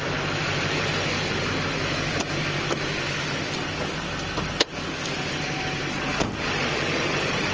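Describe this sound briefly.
Idling engine of a 2008 Chevrolet Silverado 2500HD, a 6.6-litre LMM Duramax V8 turbodiesel, running steadily.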